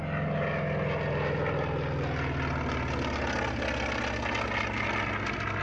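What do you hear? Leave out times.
Single-engine World War II propeller warbird flying past overhead, its piston engine droning steadily.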